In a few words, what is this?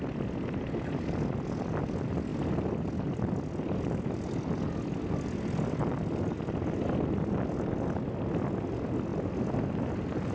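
turboprop aircraft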